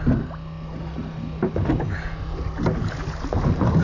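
A fishing boat idling at sea: a steady low engine hum under wind and water noise, with a couple of sharp knocks on the boat about two and three seconds in.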